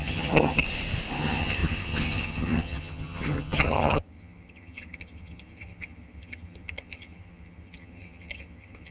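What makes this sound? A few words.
water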